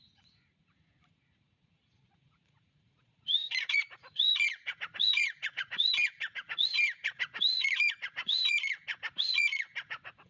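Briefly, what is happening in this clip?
Grey francolin calling loudly.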